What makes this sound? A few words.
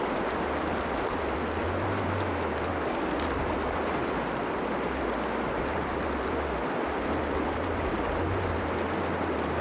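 river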